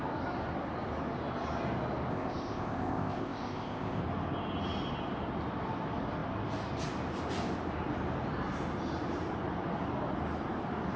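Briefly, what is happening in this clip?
Steady loud background rumble and hiss.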